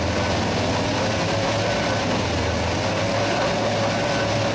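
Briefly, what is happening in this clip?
Heavy construction machinery running together: a chain trencher cutting through limestone.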